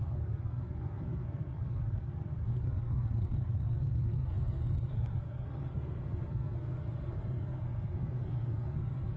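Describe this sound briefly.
Steady low rumble of wind buffeting the nest camera's outdoor microphone, rising and falling in strength.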